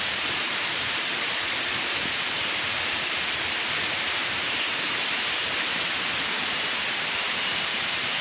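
Steady, even hiss of forest ambience, strongest in the high range. There is a single sharp click near three and a half seconds in and a short, thin high tone a little later.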